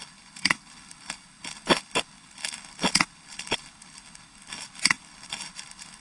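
Computer mouse button clicked three times, each a sharp click with a quick press-and-release double tick.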